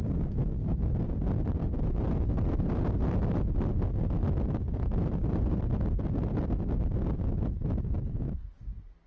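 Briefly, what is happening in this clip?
Steady rumbling, rustling noise on the microphone, heavy in the low range.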